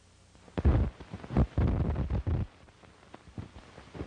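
Film soundtrack noise over the countdown leader: a click at the start, then about two seconds of loud crackling and thumping with a low rumble, thinning to scattered crackles.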